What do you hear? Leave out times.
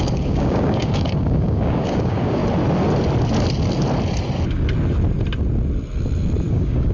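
Heavy wind buffeting an action camera's microphone as a downhill mountain bike runs fast down a dry dirt trail, with the rumble of the tyres and a steady stream of rattling knocks from the bike over the rough ground.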